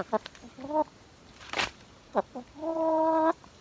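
Domestic hen clucking: a few short calls sliding in pitch, then a longer, steady call about three seconds in, with a single sharp click in between.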